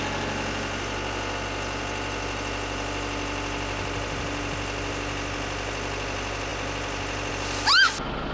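Caterpillar compact track loader's diesel engine idling steadily. About seven and a half seconds in, as the loader's bucket dumps ice water, there is a short loud scream.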